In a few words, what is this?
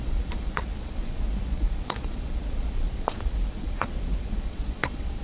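rock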